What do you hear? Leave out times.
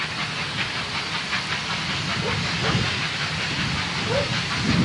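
Steam locomotive working hard, its exhaust beating fast and hissing, growing louder as the train draws closer, with wheels running on the rails.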